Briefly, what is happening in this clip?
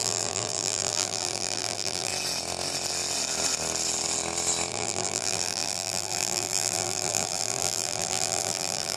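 Petrol backpack brush cutter running at high speed, its small engine holding a steady whine that dips in pitch a few times, as the cutting head sweeps through dry rice stubble.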